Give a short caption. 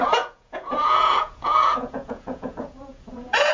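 A flock of Columbian Rock chickens clucking and calling.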